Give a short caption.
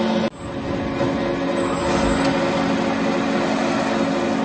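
Prima Power PSBB punching, shearing and bending machine running.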